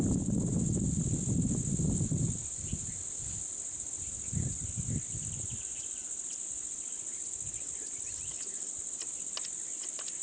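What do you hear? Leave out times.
Steady high-pitched insect chorus, with two spells of low rumbling noise.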